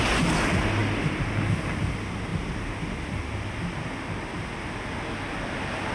Husener Str., Paderborn, Germany - Busy Street
Binaural recording 40min